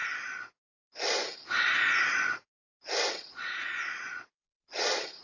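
An animal call repeated about every two seconds. Each call is a short breathy burst followed by a steadier sound about a second long.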